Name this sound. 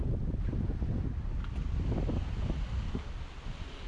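wind noise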